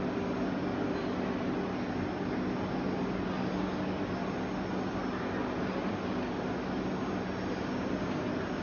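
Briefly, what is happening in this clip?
Multi-spindle 4-axis CNC wood lathe for chair and table legs running as it machines wooden blanks: a steady mechanical hum with a low motor drone.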